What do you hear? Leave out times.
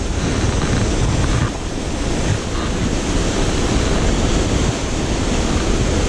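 Steady rushing of a mountain stream and a small waterfall pouring into a rock pool.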